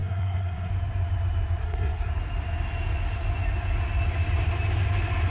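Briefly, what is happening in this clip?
Norfolk Southern diesel locomotives approach and pass at track speed, their engines drumming low under a steady whine that drops in pitch as they go by, with a short horn note as they pass. The empty trash train's freight cars follow, rolling by with a loud rumble and clickety-clack of wheels over rail joints.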